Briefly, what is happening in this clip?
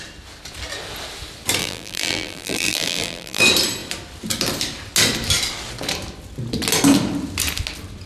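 High-heeled sandals stepping on loose mirror tiles, the glass clinking and clattering against the floor and each other under each step.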